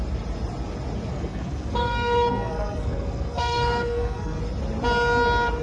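Three short horn blasts about a second and a half apart, each a steady, even tone, over the steady low rumble of a ferry under way.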